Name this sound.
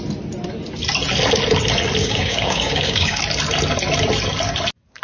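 running water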